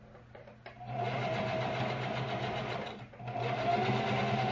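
Sewing machine stitching hair tracks onto a wig. It starts about a second in, runs steadily, stops briefly a little past the middle, then runs again.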